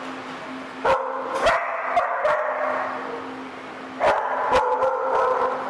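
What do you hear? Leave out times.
Dogs barking in sharp bursts, about eight loud barks in clusters, with shorter yips between them, in a hard-walled kennel playroom.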